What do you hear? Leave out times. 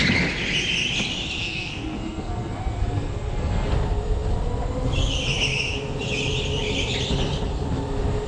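Electric go-kart motor whining, its pitch rising and falling with speed, over a steady rumble from the kart on the track. Short bursts of tyre squeal come about half a dozen times as the kart goes through corners.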